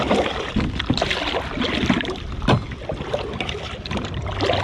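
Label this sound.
kayak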